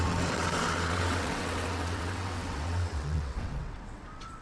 night sonic scape with small owl, crickets, bats, cars
Trieste, Italy, 7 September 2013